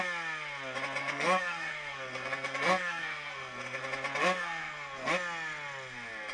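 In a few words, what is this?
motorcycle engine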